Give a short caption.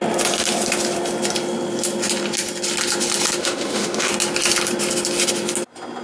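Single-serve coffee maker brewing, a steady hum with coffee streaming into a mug.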